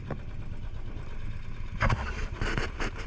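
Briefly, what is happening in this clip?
Royal Enfield Bullet 500's single-cylinder engine running.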